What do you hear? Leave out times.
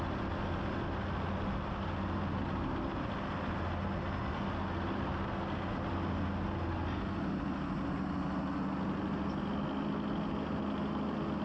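John Deere 6930 tractor's six-cylinder diesel engine running steadily under load while pulling a 4 m Unia Mars cultivator through the soil.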